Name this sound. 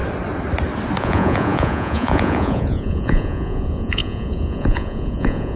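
clicks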